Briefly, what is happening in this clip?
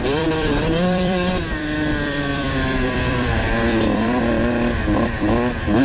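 Kawasaki KX125 two-stroke dirt bike engine under hard riding, its pitch climbing as it revs out and dropping back on each shift or roll-off, many times over.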